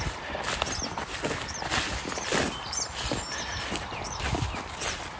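Footsteps walking through short mown grass and hay stubble, a step roughly every second.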